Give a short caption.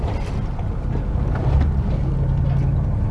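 Charter boat's engine running with a steady low hum, with a few light clicks and knocks scattered over it.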